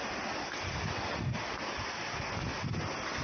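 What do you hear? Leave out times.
Steady rush of flowing river water, with a few low gusts of wind buffeting the microphone.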